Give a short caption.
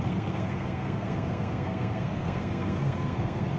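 Robur truck's engine running steadily on the road, heard from inside the cab over road noise.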